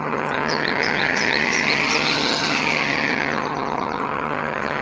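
Birds chirping in quick short rising calls through the first half, over a faint outdoor hiss.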